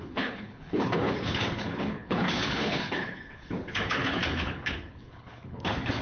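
Steel cattle-handling gates and head catch clanking and banging as they are worked: several sharp metal bangs at irregular intervals.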